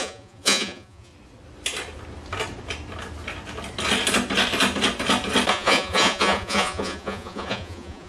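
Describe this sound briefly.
Hand tools and metal parts clinking and knocking as fittings are worked on in a car's engine bay.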